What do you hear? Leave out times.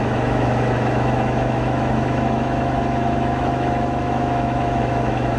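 ATV engine running steadily under way on a dirt trail, its pitch wavering slightly up and down with the throttle.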